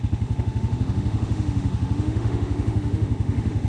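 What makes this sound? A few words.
ATV engine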